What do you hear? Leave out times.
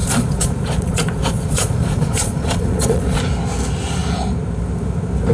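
Close-up chewing of a big leaf-wrapped ssam mouthful of pork and pickled radish.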